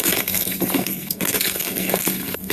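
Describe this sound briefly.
Hands crushing and crumbling blocks of white gym chalk (magnesium carbonate) in a pile of chalk powder, making crisp crunches and crackles that come in irregular clusters.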